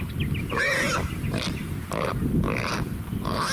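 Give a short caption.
Feral pigs squealing and grunting.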